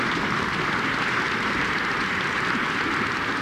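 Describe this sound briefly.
Audience applauding.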